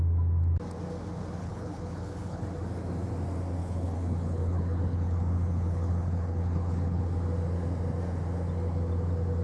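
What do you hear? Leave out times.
Steady low drone of a car ferry's engines heard from the open deck, with rushing wind and water noise.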